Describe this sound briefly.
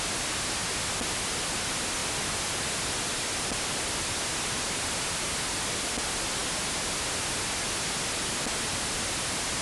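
Loud, steady static hiss like white noise, unchanging throughout.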